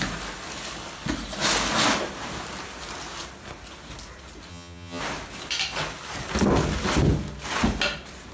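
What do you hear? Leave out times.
Thin plastic wrapping rustling and crinkling as a flat-screen TV is pulled from its packaging.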